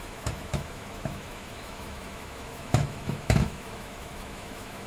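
A stainless steel saucepan of spiced milk tea heating on a gas burner, with a steady hiss and a few light knocks of the pan, the two loudest about three seconds in and half a second apart.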